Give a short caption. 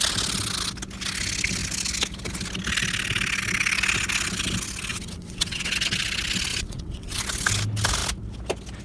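Hands rubbing surface rust off a bicycle's metal V-brake noodle and cable.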